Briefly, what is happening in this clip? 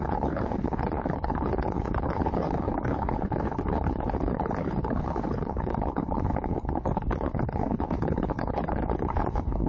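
Steady wind rumble on an action camera's microphone from riding a mountain bike at about 35 km/h, mixed with the tyres rolling over a dirt road. The noise is even throughout, with no breaks.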